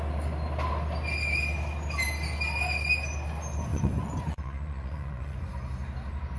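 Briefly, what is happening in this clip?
Komatsu D31P crawler bulldozer's diesel engine running under load as it pushes soil, a steady low drone.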